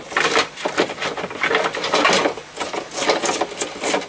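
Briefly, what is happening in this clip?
Small diecast metal parts clinking against each other and the side of a plastic tub as they are handled and scrubbed in liquid paint stripper.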